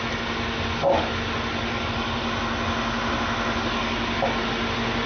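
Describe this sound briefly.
Four brief knocks and clicks from handling things on a workbench.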